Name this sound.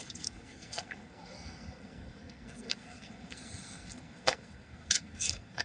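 clicks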